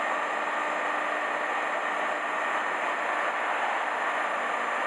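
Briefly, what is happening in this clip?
Honda Hornet 250 motorcycle riding at a steady speed, picked up by a bike-mounted camera: the engine's note holds nearly constant under a heavy rush of wind noise.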